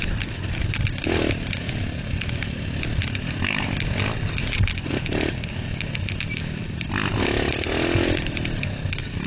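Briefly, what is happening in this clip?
Honda CRF230 dirt bike's single-cylinder four-stroke engine revving up and falling back over and over as it rides a rough dirt trail, with frequent knocks and rattles from the bike jolting over bumps and stones.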